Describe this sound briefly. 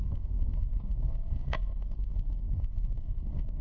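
Car driving on a dirt road, heard from inside the cabin: a steady low rumble of engine and tyres.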